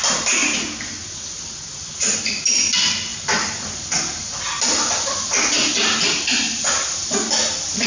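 Bread in egg frying in a pan on a portable gas stove: a steady sizzle, with a slotted metal spatula scraping and tapping against the pan about every half second.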